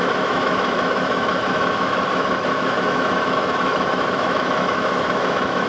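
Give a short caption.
Lodge and Shipley manual metal lathe running under power while turning a high-carbon steel hex bar with a carbide insert: a steady machine whine with cutting noise.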